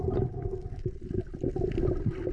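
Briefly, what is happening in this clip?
Muffled underwater sound from a diver's camera: low rushing and rumbling of water as the spearfisher swims, with scattered sharp clicks and knocks over a steady low hum.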